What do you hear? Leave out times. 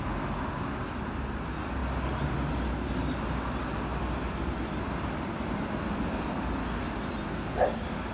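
Steady low rumble of distant traffic.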